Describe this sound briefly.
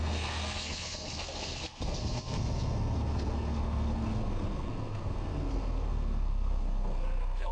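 Truck's diesel engine running steadily with the power take-off engaged while the load is dumped.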